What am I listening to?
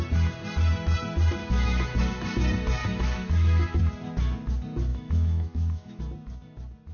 CAR BRAKING
Listen the car breaking